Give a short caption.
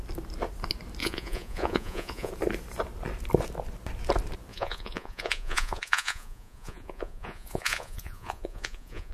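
Close-miked eating of ice cream cake: crunching and chewing with many small crisp crackles.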